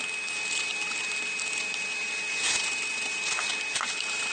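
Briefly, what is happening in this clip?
Light handling sounds of a cotton swab and fingers on a turntable's plastic gear and metal mechanism while old grease is cleaned off, with scattered small rustles and about four sharp clicks, over a faint steady hum.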